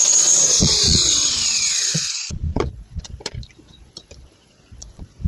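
Angle grinder with an abrasive cutting disc whining as it finishes a cut through a rusty steel bar, then switched off, its pitch falling steadily as the disc spins down, with two thumps about half a second in. Then a sharp knock and faint light taps on wooden boards.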